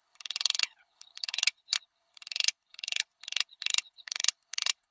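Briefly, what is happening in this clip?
Steel wood chisel, pushed by hand, shaving and scraping across a wooden flower carving.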